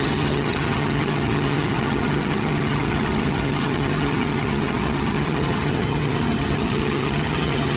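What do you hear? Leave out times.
Komatsu PC200LC-7 excavator's six-cylinder turbo diesel engine running steadily.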